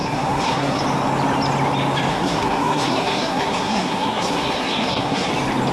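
Woodland ambience: small birds chirping here and there over a steady low hum.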